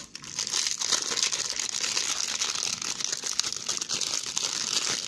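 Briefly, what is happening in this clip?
Foil Match Attax card-packet wrappers crumpled and scrunched in the hands, a steady crackling.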